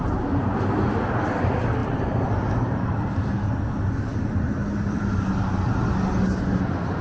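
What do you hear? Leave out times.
City street ambience.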